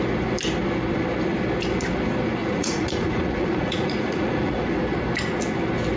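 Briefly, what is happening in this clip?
About eight small, sharp clicks, spaced unevenly, over a faint steady hum.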